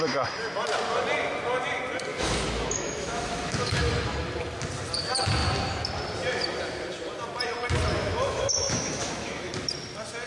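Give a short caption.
Live basketball play on a hardwood court.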